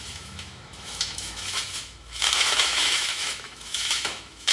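Clear plastic bubble wrap crinkling and rustling as it is pulled off an item by hand, louder from about halfway through.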